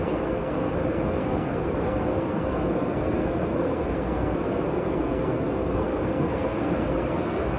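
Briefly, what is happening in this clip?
Steady in-flight cabin noise inside a KC-135 Stratotanker: an even rush of engine and airflow noise with a constant hum running through it.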